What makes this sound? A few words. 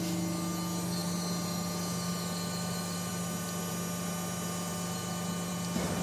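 hydraulic shear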